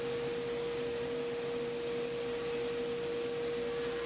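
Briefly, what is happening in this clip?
Pagani 2550 plastic granulator and its centrifugal blower running steadily, conveying ground polyethylene to a cyclone and bag: a loud, even mechanical whir with a strong constant hum-tone.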